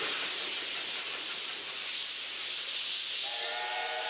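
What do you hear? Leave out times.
Steam locomotive 3801, a NSW C38-class Pacific, running with a passenger train, heard from an open carriage window.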